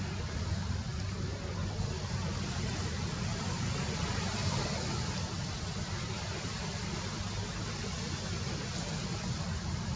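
Passenger ship's engines running with a steady low rumble under a constant hiss.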